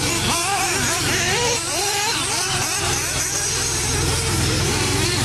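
Several small nitro engines of 1:8-scale RC off-road buggies screaming as they race. Their pitch keeps rising and falling as the throttles open and close, with several engines overlapping.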